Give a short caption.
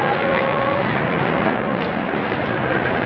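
Dense city street noise: steady traffic with indistinct voices mixed in, and short higher tones now and then.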